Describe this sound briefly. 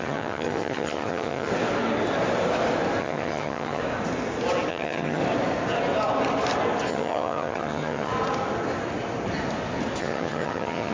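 Gym ambience: scattered shouts and calls from coaches and spectators around a wrestling mat, carrying in a large hall over a steady background hiss.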